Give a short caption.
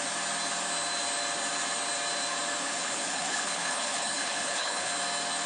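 Tormach PCNC 770 CNC mill's spindle running steadily at 10,000 RPM as a 1/16-inch two-flute end mill cuts the corners of a cutout in an enclosure box, a constant whine with several fixed tones.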